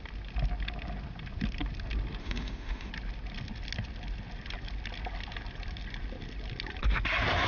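Muffled underwater sound as heard through a camera housing: a low rumble with scattered faint clicks. Near the end comes a loud rush of a scuba diver's exhaled bubbles from the regulator, lasting about a second.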